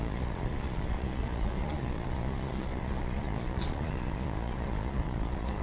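Outdoor city street ambience: a steady low rumble of traffic noise, with a brief sharp click about four seconds in.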